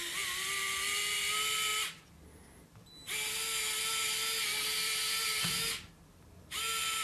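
Small electric micro motor whining through its gearing as it tilts a LEGO Technic truck's cab up, down, then up again: three runs of about two to three seconds each, stopping briefly between them.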